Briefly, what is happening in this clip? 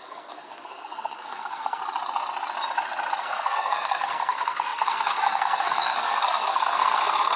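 Bachmann Class 37 model locomotive's DCC sound decoder playing a Class 37 diesel engine sound through its built-in speaker, with some rattle from the model running on the track.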